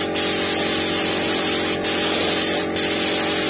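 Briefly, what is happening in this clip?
Gravity-feed compressed-air paint spray gun spraying: a steady hiss in long passes, cut by many brief breaks as the trigger is let go.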